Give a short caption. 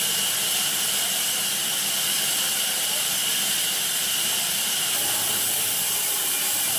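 Sawmill band saw running steadily as logs are fed through it: a constant hiss with a steady high tone in it.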